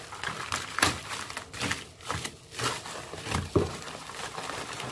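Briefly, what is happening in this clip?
White plastic courier mailer bag being torn open and crumpled by hand: irregular crinkling and rustling with sharper crackles.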